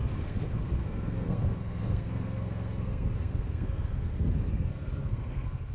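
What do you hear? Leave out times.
Kawasaki Versys 650's parallel-twin engine running under changing throttle while riding a dirt trail, the revs rising and falling several times, over a steady noise of the ride.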